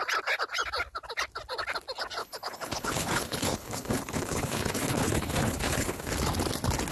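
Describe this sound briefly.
Chukar partridges calling in fast runs of short repeated notes.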